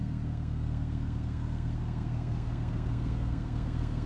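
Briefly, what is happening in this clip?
1999 Jeep Wrangler Sahara's 4.0-litre inline-six idling steadily.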